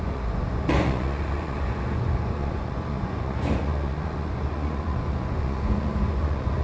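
Steady low rumble of a moving vehicle heard from inside, with two short sharp knocks, about a second in and again near four seconds in.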